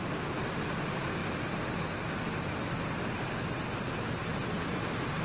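Steady, unbroken noise of bus engines idling, with a faint low hum and no distinct events.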